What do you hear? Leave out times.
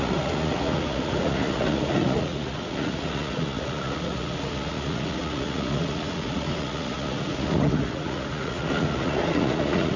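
Keikyu electric train running at speed, heard from inside its rear cab.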